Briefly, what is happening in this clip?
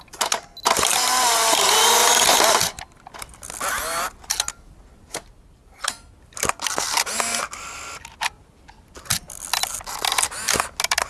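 Vintage film camera mechanisms worked close up: a string of sharp shutter and lever clicks at uneven spacing.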